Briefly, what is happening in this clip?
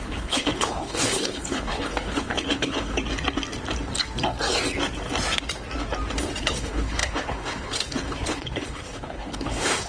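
Close-miked eating: wet chewing, smacking and slurping of oily skewered food, with a dense run of small clicks and crackles throughout.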